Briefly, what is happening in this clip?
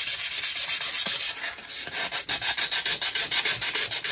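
Sandpaper rubbed by hand in quick back-and-forth strokes over the rusty steel face of a small anvil, a steady scratchy hiss that lifts the rust.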